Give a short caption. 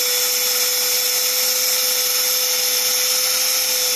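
Hoover Whole House Rewind vacuum running steadily, drawing air through its hose and crevice tool on a rug. The sound is a steady, unchanging whine over a loud rush of air.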